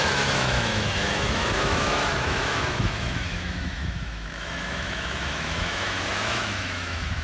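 Opel Frontera off-roader's engine revving as it pushes through deep snow, its pitch rising and falling. It is loudest at the start and eases to lower, steadier revs about three seconds in.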